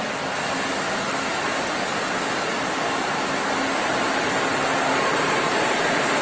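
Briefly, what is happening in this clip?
The steady, dense noise of a ship's engine room with its machinery running, engines, pumps and blowers together, with faint steady hums underneath. It grows slowly louder as the walk nears the big engine units.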